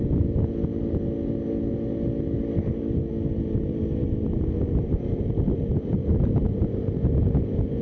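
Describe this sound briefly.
Motorcycle engine running at a steady cruising pace, heard from the rider's own bike, with wind rumbling on the microphone.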